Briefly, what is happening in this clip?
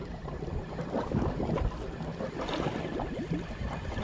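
Small waves lapping and slapping against the shoreline wall, with wind buffeting the microphone.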